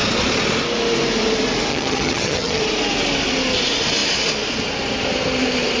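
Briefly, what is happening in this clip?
Blue farm tractor's diesel engine running steadily while pulling a field implement over tilled soil.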